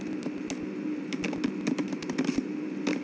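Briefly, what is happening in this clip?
Computer keyboard keys clicking in irregular bursts as text is typed, over a steady background hum.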